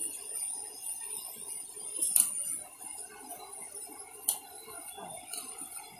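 Metal spatula scraping and clinking against a wok as noodles are stir-fried, with a few sharp clinks standing out.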